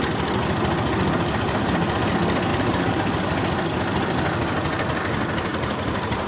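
Tractor's diesel engine running steadily with fast, even firing pulses as it pulls away slowly in first gear.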